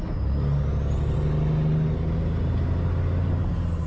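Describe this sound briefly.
2006 Peterbilt 379's CAT C15 diesel engine, heard from inside the cab.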